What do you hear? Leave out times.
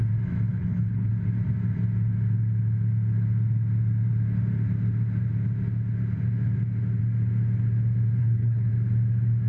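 Just Aircraft Highlander's engine and propeller running at high power, a loud steady drone heard inside the cockpit.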